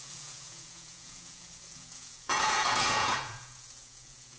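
Food sizzling steadily in a hot frying pan over a low hum. About two and a half seconds in comes a sudden, loud, harsh clatter lasting about a second, the loudest sound here.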